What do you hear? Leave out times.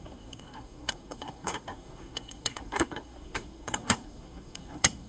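Adjustable wrench clicking against a brass pipe fitting as it is set on, turned and reset to tighten the fitting into a gas timer valve held in a vise.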